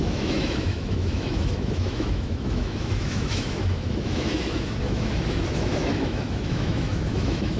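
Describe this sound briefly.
CPKC freight train passing close by: the cars' wheels click over rail joints in a steady clickety-clack above a loud, continuous rumble.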